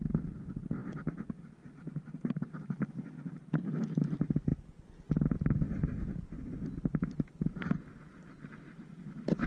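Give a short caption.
Close handling noise as fishing pliers work a hook out of a catfish's mouth.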